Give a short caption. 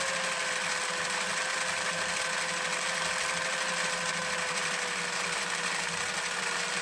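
Toy chainsaw's small electric motor and plastic chain drive running overvolted from a bench power supply at about 12 volts.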